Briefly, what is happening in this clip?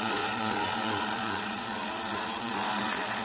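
Double-pulse MIG welding arc from a Decapower UltraMIG-230 Expert welder.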